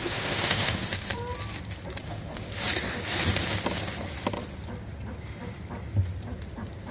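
Spruce branches rustling and crackling in irregular bursts as goats pull at and chew the twigs and needles, with a couple of short faint animal calls.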